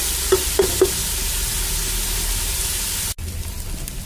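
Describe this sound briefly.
Ground onion paste frying in hot oil in a metal pot, sizzling as a metal ladle stirs it and clicks and scrapes against the pot, the onion being cooked until lightly golden.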